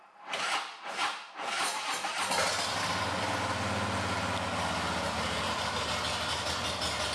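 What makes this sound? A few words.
motorcycle engine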